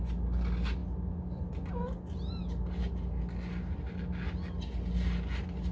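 Newborn kitten mewing: a brief faint cry about two seconds in, then a thin, high, rising-and-falling mew right after, amid soft rustling.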